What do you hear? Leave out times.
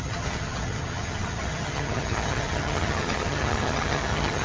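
A car rolling slowly on concrete, its engine and tyres making a steady rumble.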